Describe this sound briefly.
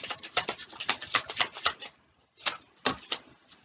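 A deck of oracle cards being shuffled by hand: rapid, dense card clicking in several long runs, broken by short pauses.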